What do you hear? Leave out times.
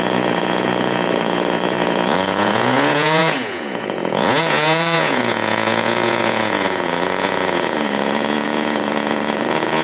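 Merco 61 Mk IV two-stroke glow engine, a 1970s English crossflow with a ringed piston, running on a test stand and swinging an 11x6 propeller.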